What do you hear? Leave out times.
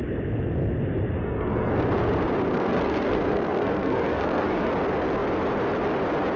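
Space Shuttle Atlantis launching: the continuous roar of its three main engines and twin solid rocket boosters through liftoff and climb-out.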